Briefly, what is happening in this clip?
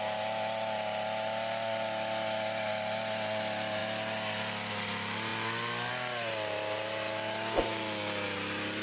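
Air-cooled 52cc two-stroke single-cylinder engine of a hand-held earth auger running as the auger bores into soil.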